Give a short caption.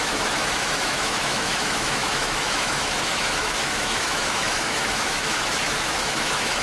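Steady rain falling, an even, unbroken hiss with no pauses or distinct drops standing out.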